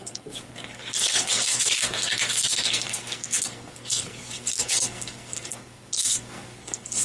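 Thin plastic lamination film crinkling and rustling as it is handled and smoothed flat by hand, in faint irregular bursts starting about a second in.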